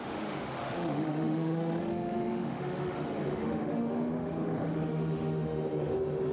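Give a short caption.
Porsche cars driving off one after another and accelerating past, each engine note climbing in pitch as the car pulls away.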